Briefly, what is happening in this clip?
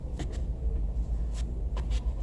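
A spoon scraping and tapping inside a plastic tub of whipped topping.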